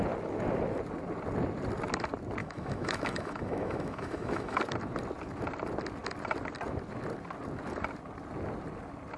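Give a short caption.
Giant Talon 3 hardtail mountain bike being ridden over a rough trail: steady tyre noise with many sharp rattles and knocks, and wind buffeting the microphone.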